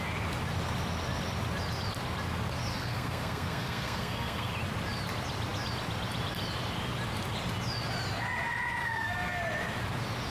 埔里鎮水上巷2號, Puli Township - Chicken sounds
in the morning, Chicken sounds
Zoom H2n MS+XY